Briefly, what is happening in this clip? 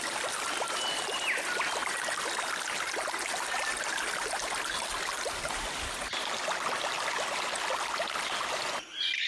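Birds calling and chirping in the forest over the steady rush of running water from a stream, with a few quick runs of high, rapidly repeated notes.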